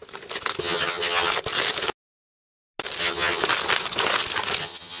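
Nylon cummerbund panel and gloved hands rustling and crinkling as the gear is handled and turned over. The rustling breaks off for about a second of dead silence a little after two seconds in, then carries on.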